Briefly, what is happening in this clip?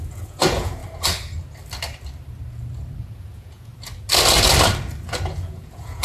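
A 2-ton chain fall being worked by hand.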